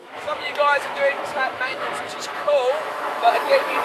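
Speech only: voices talking outdoors, with no other clear sound.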